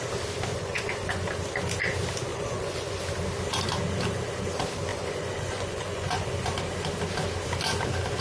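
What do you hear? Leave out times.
Small screws being driven by hand into a metal drive adapter plate with a precision screwdriver: scattered light metallic clicks and ticks of the screwdriver bit and screws on the metal.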